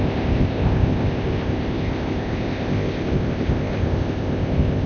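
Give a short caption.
Steady rush of ocean surf breaking on the beach, with wind buffeting the microphone.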